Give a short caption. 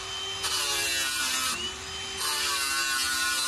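A handheld power tool running at high speed, with a steady whine, cutting away part of a fin beside the ignition coil in repeated short passes.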